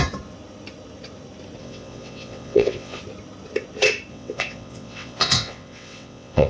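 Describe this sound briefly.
Kitchen utensils and containers being handled: a scattering of sharp knocks and clinks.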